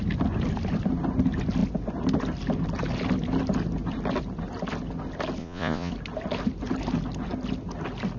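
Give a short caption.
Kayak paddling on a lake: paddle strokes dipping and dripping and small splashes of water against the hull.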